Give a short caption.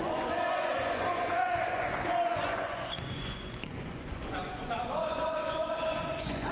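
Basketball game sounds in a large gym: a ball bouncing on the hardwood court, with players' voices calling out and echoing around the hall.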